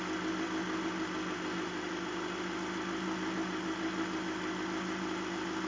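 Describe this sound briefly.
Kawasaki Z1's air-cooled inline-four idling steadily through a PAMS four-into-one collector exhaust.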